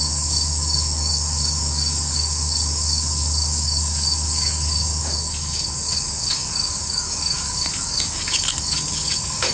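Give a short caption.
Insects chirping in a steady, high, evenly pulsing chorus.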